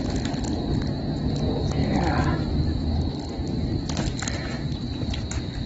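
Near quiet: a faint steady high-pitched whine holds throughout, with scattered small clicks and a brief rustle as hands grip and brush the bark of the fallen tree.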